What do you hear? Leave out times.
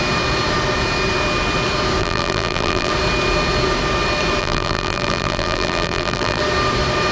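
A steady machine hum with several constant whining tones under it, unchanging throughout.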